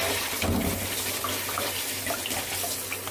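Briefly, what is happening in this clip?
Tap water running into a bowl in a kitchen sink while brown crab pieces are rinsed and scrubbed with a brush, with occasional knocks of shell against the bowl.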